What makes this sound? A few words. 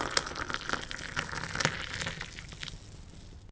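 frying oil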